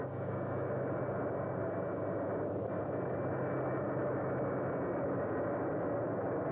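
Jet fighter engine roar, steady and unbroken, with a thin high whine held throughout.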